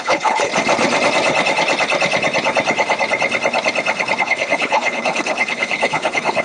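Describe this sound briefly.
Baby Lock multi-needle embroidery machine stitching through a cap held in its cap frame, in a fast, even needle rhythm.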